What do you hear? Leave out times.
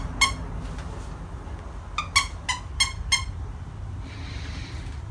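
A purple plush squeaky toy squeaked in quick short squeaks, in two runs of about five or six.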